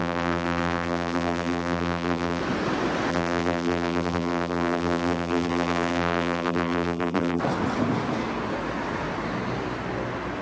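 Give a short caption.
Suburban electric train passing through a level crossing.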